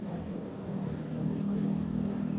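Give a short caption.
A vehicle engine runs with a steady low drone.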